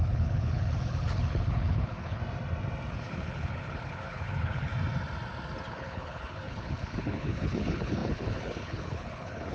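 Outdoor ambience: wind rumbling on the microphone, strongest in the first two seconds, over a faint steady hum from distant traffic and machinery.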